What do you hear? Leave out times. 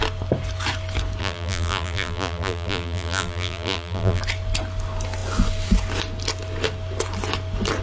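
Frozen matcha shaved ice being crunched in the mouth and scooped from a plastic tub with a metal spoon: a dense, irregular run of crisp cracks and crackles with scraping. A faint steady hum runs underneath.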